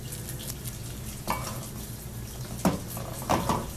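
Hands packing moist rice pilaf stuffing into a pocket cut in a raw chicken breast: a few short, soft handling sounds over a low steady hum.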